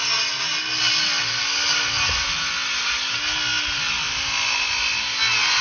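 Small circular saw running and cutting across a wooden board, a steady motor whine under the noise of the blade in the wood.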